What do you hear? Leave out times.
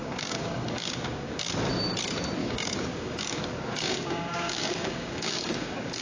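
Hand ratchet wrench being worked back and forth on a bolt.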